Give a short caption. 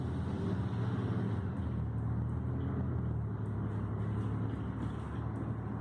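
Inside a moving city transit bus: steady engine drone and road noise, the engine's pitch shifting as the bus changes speed.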